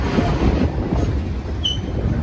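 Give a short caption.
Freight train of tank cars rolling past close by: a steady low rumble of steel wheels on the rail.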